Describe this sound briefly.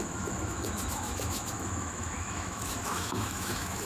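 Steady, high-pitched drone of insects, with faint clicks and soft scrapes of a wooden spoon scooping thick semolina batter from a bowl into a pan.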